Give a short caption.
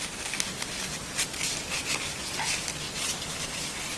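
Irregular small clicks and taps of hands handling small metal parts of a Hi-Capa airsoft pistol, over steady background noise.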